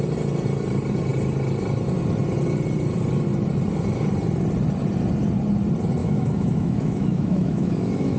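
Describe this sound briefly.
Kawasaki Ninja 150RR's two-stroke single-cylinder engine running while riding in traffic, with the sound of surrounding cars and motorcycles.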